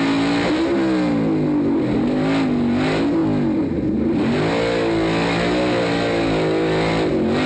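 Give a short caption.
Off-road truck's engine, heard from under the chassis, revving up and easing off over and over as it drives hard on dirt, over a constant rush of wind and dirt noise.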